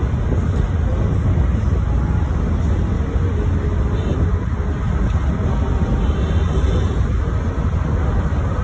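Steady road and engine noise of a car cruising at highway speed, heard from inside the cabin, with a strong low rumble.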